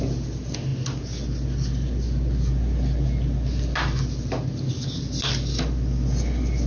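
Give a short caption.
Cardboard jigsaw puzzle pieces being handled, pressed together and set down on a wooden table: a few light clicks and taps.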